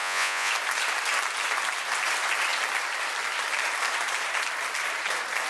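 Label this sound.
crowd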